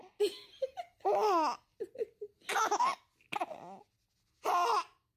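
Baby laughing in about five short bursts with brief silent pauses between them.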